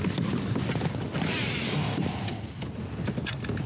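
A kayak angler handling a baitcasting rod and reel in a plastic kayak: scattered knocks and clicks over a low rumble, with about a second of hissing rush roughly halfway through.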